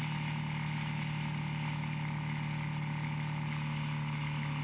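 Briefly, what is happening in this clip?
Motorcycle engine running at a steady cruise: a constant, unchanging drone with an even hiss of wind and road noise over it.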